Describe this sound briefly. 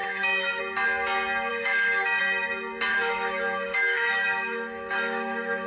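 Swinging church bells ringing to call a service.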